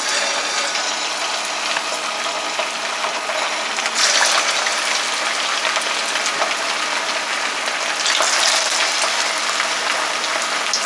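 Hot oil sizzling as egg-stuffed ground-beef balls deep-fry in a frying pan. The sizzle swells louder twice, about three and a half and eight seconds in, as more balls are lowered into the oil.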